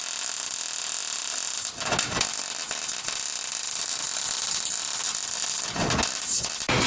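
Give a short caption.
Arc welding on the truck's underside.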